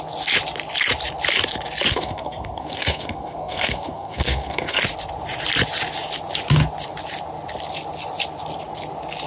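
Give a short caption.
Slime being pressed out of an ice-cube tray and squeezed in the hand, giving a quick run of crackling pops and squelchy clicks.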